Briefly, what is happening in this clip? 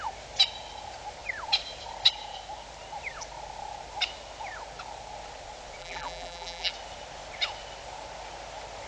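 Wild birds calling over a steady background hiss.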